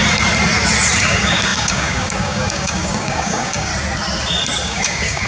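Outdoor ambience: a steady hiss broken by about a dozen sharp, irregular clicks and a few short high chirps.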